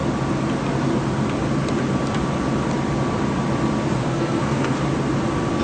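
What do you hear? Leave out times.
Steady mechanical hum of workshop machinery, even and unchanging.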